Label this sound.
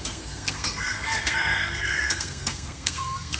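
hoe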